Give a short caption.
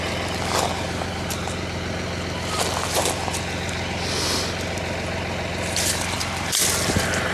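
Tractor engine running steadily in the background, a low even hum.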